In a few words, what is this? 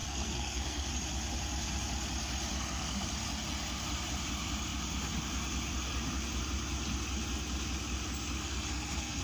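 diesel locomotive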